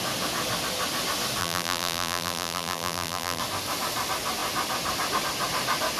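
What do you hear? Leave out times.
Model steam locomotive and a train of tank wagons running along garden railway track, with a fast, even beat.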